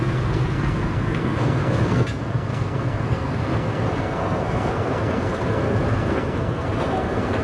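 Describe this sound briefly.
Train of sleeper coaches with a diesel locomotive: a steady low rumble of engine and rail with a few clanks.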